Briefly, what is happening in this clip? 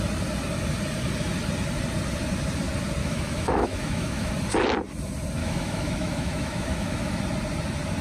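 Steady rushing of a broad waterfall's water over rocky cascades and rapids.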